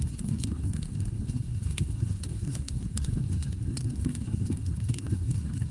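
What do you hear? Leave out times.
Steady low rumble with frequent sharp, irregular crackles and pops.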